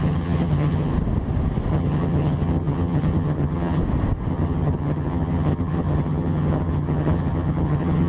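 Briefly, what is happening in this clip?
Steady rush of wind and road noise picked up by a camera mounted outside on the hood of a moving car.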